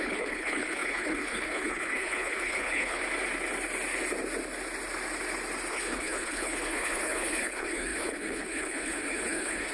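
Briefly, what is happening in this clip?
Blizzard wind blowing steadily across the microphone, a continuous rushing noise with no break.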